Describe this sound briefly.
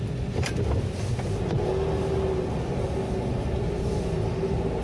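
Car driving on a wet road, heard from inside the cabin: a steady rumble of engine and tyre noise.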